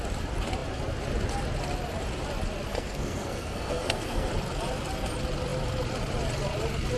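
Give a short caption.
City street ambience: indistinct voices of people nearby over a steady low rumble of traffic.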